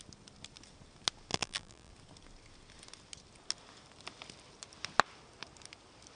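Wood fire crackling: irregular sharp pops and ticks over a low hiss, the loudest pop about five seconds in.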